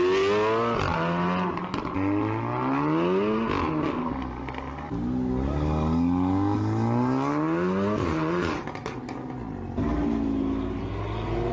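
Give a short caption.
Volkswagen Golf R (Mk7) 2.0-litre turbo four-cylinder accelerating hard through the gears. The exhaust note climbs in pitch, drops at each upshift and climbs again, several times over. Sharp exhaust pops and crackles are scattered through it.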